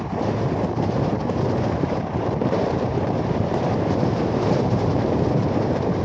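Steady rushing wind noise on the microphone of a moving Royal Enfield 350 motorcycle, with the noise of the ride underneath.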